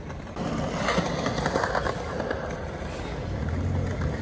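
Skateboard wheels rolling over plaza pavement with a few sharp clacks, growing louder about half a second in, over a low rumble.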